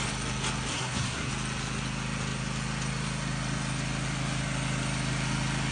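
John Deere garden tractor's engine running at a steady, unchanging speed.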